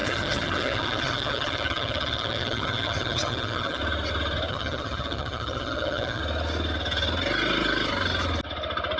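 Hero Xpulse 200 4V's single-cylinder engine running steadily as the motorcycle rides off-road over a rough harvested field.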